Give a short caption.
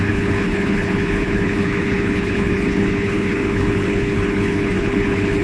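Steady hum of a running fan motor, with a constant mid-pitched tone.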